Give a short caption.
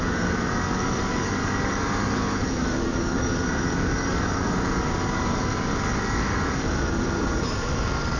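2011 BMW 135i's turbocharged 3.0-litre inline-six driven hard on a track lap, over wind and tyre noise.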